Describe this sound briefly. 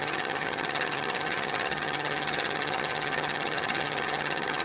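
A steady, machine-like hum with a constant high whine over an even hiss, unchanging throughout.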